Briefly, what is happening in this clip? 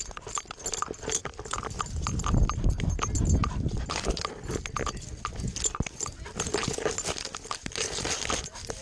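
A dog on the move, heard from a camera strapped to its body: dense, uneven clicks and knocks as the mount jostles and its paws hit dry grass and mud.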